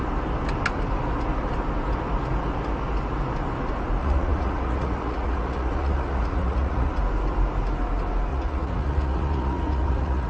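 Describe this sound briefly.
Car idling while stopped at a traffic light, a steady low engine and cabin hum heard from inside.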